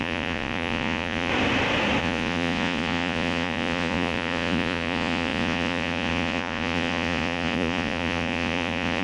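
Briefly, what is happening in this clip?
Compressed-air paint spray gun hissing steadily as it sprays the repaired bumper corner.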